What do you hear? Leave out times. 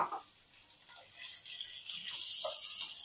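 Chopped onion and capsicum sizzling in a little hot oil in a frying pan as they are sautéed on a high flame.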